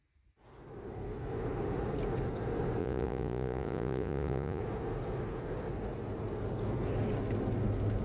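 Steady road and engine noise heard from inside a moving car: a low drone with tyre rumble, starting abruptly about half a second in.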